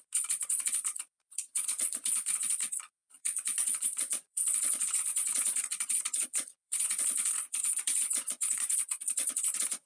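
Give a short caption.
Experimental noise piece: dense, rapid clicking and crackling, brightest in the high treble, broken by sudden brief silences at irregular moments.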